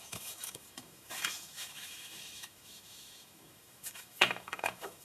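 Paper oracle cards being handled and a card laid down on a cloth-covered table: soft rustling and a few light taps, the sharpest near the end.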